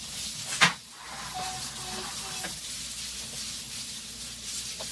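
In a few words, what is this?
frying food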